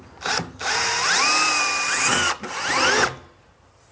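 Compact cordless drill pre-drilling a screw hole in a stainless steel shelf bracket. After a brief blip, the motor whines up and holds steady for about two seconds, pauses briefly, then revs up once more and stops about three seconds in.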